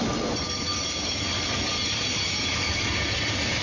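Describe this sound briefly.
A Lisbon Remodelado tram running past close by on curved track.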